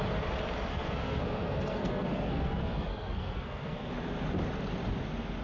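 Wind buffeting the microphone. About four and a half seconds in comes a sharp click as the Audi TT's door handle is pulled, and a low thump follows near the end.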